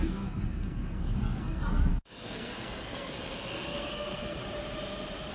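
Passenger train running, heard from inside the carriage as a heavy low rumble, with voices over it. It cuts off abruptly a little over two seconds in, and a steadier, quieter hum with a faint high whine follows.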